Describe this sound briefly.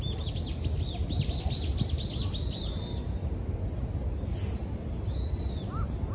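Birds chirping.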